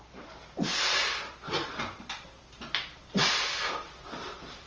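A 2x4 cutting frame resting on sawhorses gives a few light wooden knocks as it is pushed down and rocked to test its stability. Two louder rushing bursts come about two and a half seconds apart.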